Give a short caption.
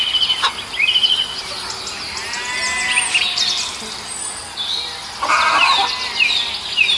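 Roosters crowing several times.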